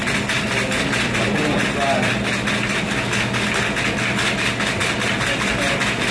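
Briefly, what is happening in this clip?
Hand-cranked cocktail shaker machine: a large flywheel turned by hand drives metal shaker tins back and forth in a steady, rapid mechanical clatter, with a steady hum and faint voices underneath.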